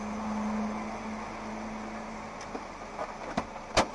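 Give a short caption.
Steady hum of idling cars heard through a dashcam.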